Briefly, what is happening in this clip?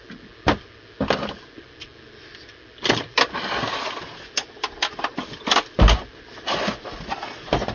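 Irregular clicks, knocks and scrapes of the plastic and metal parts of an Xbox 360 being handled and pried during disassembly.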